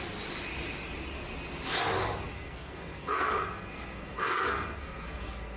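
A lifter breathes heavily between reps of a 102.5 kg barbell back squat: four forceful breaths, each about half a second long and spaced a little over a second apart, the second and third the loudest.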